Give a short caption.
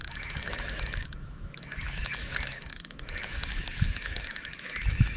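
Small fixed-spool spinning reel being wound in, its gears whirring with fine rapid clicking as braided line comes in, in several spells with brief pauses.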